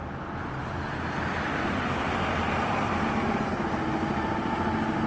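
Fire engine's diesel engine running and growing louder as the rig pulls out of the station bay, with a steady held tone joining about three and a half seconds in.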